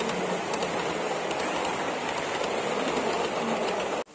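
A model train running past on an exhibition layout, heard under the steady noise of a busy hall. The sound drops out abruptly near the end and comes back quieter.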